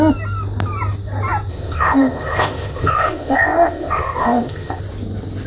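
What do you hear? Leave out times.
Three-and-a-half-week-old Border collie puppies whimpering and squeaking.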